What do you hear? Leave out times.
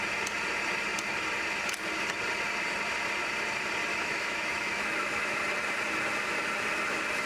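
Supermax YC-1-1/2VS vertical milling machine's variable-speed spindle head running under its motor.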